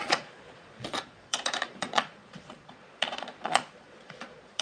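Irregular sharp clicks, at times several in quick succession, from a hand tool tightening a car battery's negative terminal clamp.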